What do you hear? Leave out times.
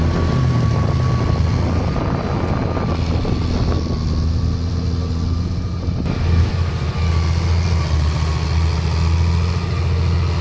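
Farm tractor's diesel engine running steadily under load as it drives a rear rotary tiller through flooded paddy mud.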